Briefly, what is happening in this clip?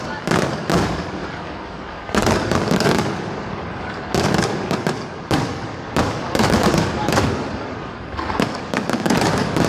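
Fireworks display going off in a rapid barrage.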